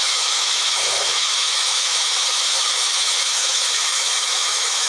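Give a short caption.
Band sawmill cutting a teak log lengthwise into boards: the blade runs through the wood with a loud, steady, high hiss, with a few faint knocks along the way.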